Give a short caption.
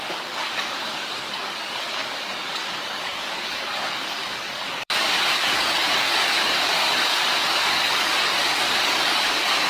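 Rushing water of a mountain stream and its small waterfall cascades, a steady dense roar.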